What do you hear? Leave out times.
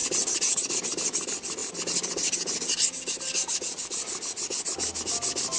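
Steel blade of a warikomi santoku knife ground back and forth on a wet coarse #220 whetstone, a continuous gritty scraping of rapid strokes. The grinding thins the blade behind the edge.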